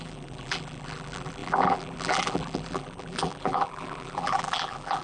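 Small metal parts of a Penn Senator reel's gear sleeve and drag stack clicking and clinking as they are slid apart and set down one by one: a run of irregular sharp clicks starting about half a second in, some single, some in quick little clusters.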